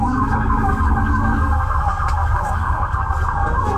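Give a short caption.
Emergency vehicle siren sounding close by in city traffic.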